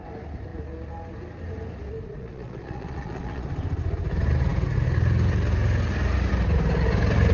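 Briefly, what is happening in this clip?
Bajaj Pulsar 180's single-cylinder engine running with a steady low pulse.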